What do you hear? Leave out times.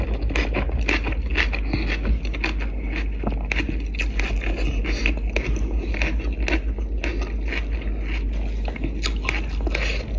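Close-up crunching and chewing of a crisp lettuce-leaf wrap.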